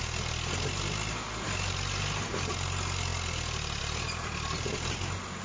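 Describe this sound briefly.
Swaraj 744 FE tractor's three-cylinder diesel engine revving hard under load as it strains to pull a loaded trolley out of mud.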